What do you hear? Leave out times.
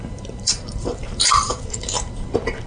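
Close-miked mouth sounds of a person eating amala with soup by hand.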